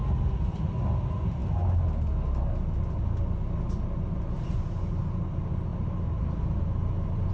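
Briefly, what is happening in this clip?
A Volvo B9TL double-decker bus heard from inside while under way: its engine and driveline give a steady low groaning rumble.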